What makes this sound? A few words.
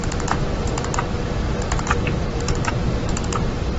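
computer mouse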